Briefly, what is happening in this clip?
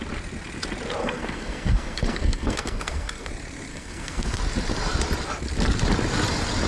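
Commencal Meta Trail 29 mountain bike riding down a very rocky trail: tyres rolling over rock and the bike rattling, with many sharp knocks.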